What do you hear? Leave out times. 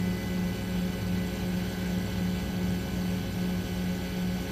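A faint, steady low hum with a slight pulse, over a soft hiss.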